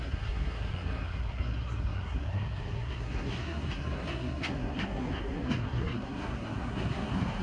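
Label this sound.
traffic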